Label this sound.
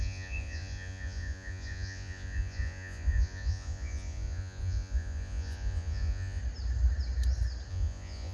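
insects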